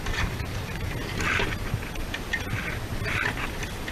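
Scattered short rustles and light clicks from hands and climbing gear handling bird netting against clay roof tiles, over a low wind rumble on the microphone.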